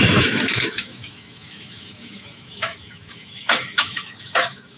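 A brief rustle, then a loud sharp click just under a second in, followed by a few fainter clicks at uneven intervals. The engine is not running.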